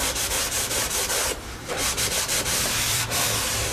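A cloth rubbed in quick repeated strokes over the glued covering of a model aircraft's flap, pressing it down and wiping off PVA glue. There is a brief pause about one and a half seconds in.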